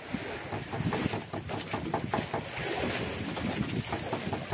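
Wind buffeting the microphone over the steady wash of open sea, with water splashing and lapping against an outrigger fishing boat in irregular small slaps.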